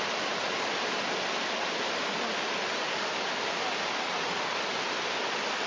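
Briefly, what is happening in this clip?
The Eisbach river's standing wave: fast whitewater rushing over the step in a loud, steady, unbroken wash of noise.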